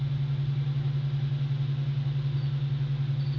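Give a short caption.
A steady low hum with a fast, even pulsing flutter and a hiss behind it.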